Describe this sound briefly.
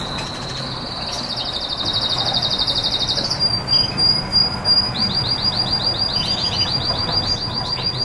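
Common starling singing.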